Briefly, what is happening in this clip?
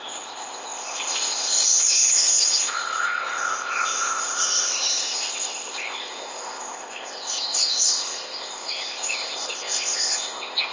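Hands rubbing and squishing a wet spice marinade into raw chicken pieces.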